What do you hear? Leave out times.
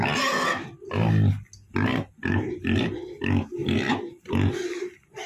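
Duroc–Large White pigs grunting over and over in short bursts, one after another with only brief gaps.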